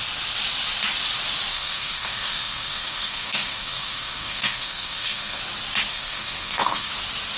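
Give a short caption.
Battered mushrooms frying in hot oil in a wok, a steady high sizzle. About six sharp utensil taps are scattered through it.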